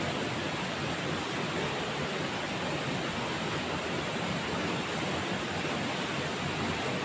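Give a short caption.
Steady, loud rush of a rocky mountain stream running over stones.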